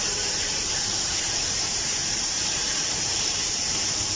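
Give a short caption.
Pressurised water jet spraying onto perforated trays of surgical instruments in a stainless steel sink: a steady hiss of running water, pre-rinsing blood off the instruments before ultrasonic cleaning.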